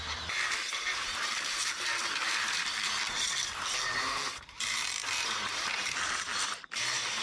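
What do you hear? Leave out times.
Battery-powered brushcutter with a metal grass-cutting blade running and cutting through overgrown roadside grass along a kerb.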